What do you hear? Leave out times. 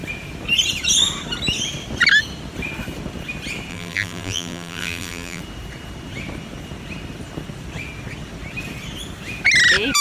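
Rainbow lorikeets calling while crowded on a hand, feeding on apple.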